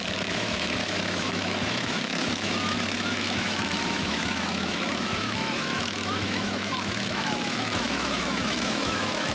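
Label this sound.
race car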